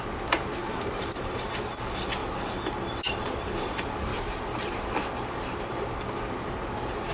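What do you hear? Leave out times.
Scattered sharp metallic clicks and clinks as a mobility scooter's tiller knuckle and collar are worked loose by hand, small metal parts knocking together and dropping.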